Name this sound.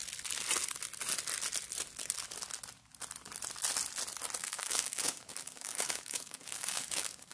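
plastic wrap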